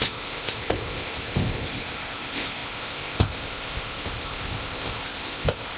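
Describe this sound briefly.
Valve seat boring machine running steadily with a high whine as its cutter machines a valve seat in a cylinder head.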